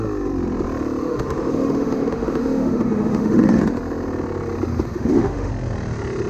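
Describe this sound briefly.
Enduro dirt bike engine riding a trail, the revs rising and falling over and over as the throttle is worked.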